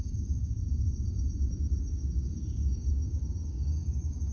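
A fire burning with a loud, steady low rumble and one sharp crack about four and a half seconds in. Insects trill steadily high above it.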